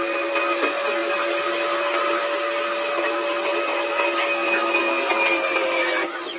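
Small electric motor running with a steady high whine and hiss, then winding down and stopping near the end.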